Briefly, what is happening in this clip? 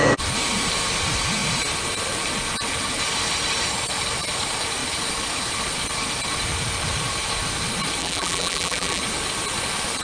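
Electric tilt-head stand mixer running at high speed, its whisk beating condensed-milk buttercream that has reached the curdling stage; a steady motor whir with a thin whine.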